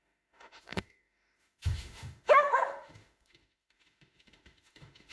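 A double merle Koolie puppy barks once, a short loud bark about two and a half seconds in. A short knock comes about a second in, and a dull thump just before the bark.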